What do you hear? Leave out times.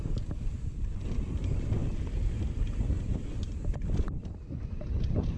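Wind buffeting a camera microphone during a fast mountain-bike descent: a constant loud, low rumble with rapid clicks and rattles from the enduro bike running over the trail.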